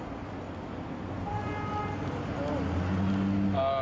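City street traffic with a vehicle horn sounding briefly about one and a half seconds in, followed by a deeper steady tone from a passing vehicle for about a second near the end.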